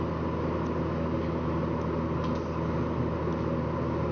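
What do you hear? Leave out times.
TIG welder running a bead that joins a steel shaft to a grade 8 nut: a steady electrical hum, with a few faint crackles.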